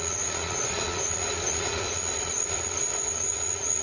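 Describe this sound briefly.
Metal lathe turning a steel truck wheel rim, the cutting tool machining its edge: a steady machine sound.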